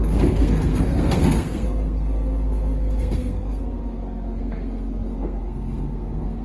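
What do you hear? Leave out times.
Cabin sound of a ZiU-682V-012 trolleybus.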